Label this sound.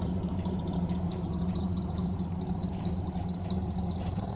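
car engine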